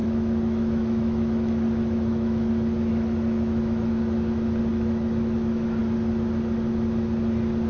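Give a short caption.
A steady machine hum, even and unchanging.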